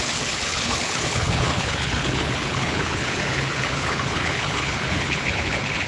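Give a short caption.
Several O-gauge electric toy trains running on three-rail tubular track, a model steam locomotive passing close by: a steady noise of electric motors and metal wheels rolling on metal rails.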